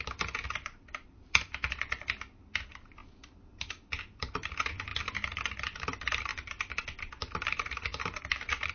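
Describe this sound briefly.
Typing on a 60% custom mechanical keyboard with white linear Hi-Tek 725 "Space Invader" switches in a home-made aluminium sandwich case: a quick, continuous run of key clacks, broken by a few short pauses.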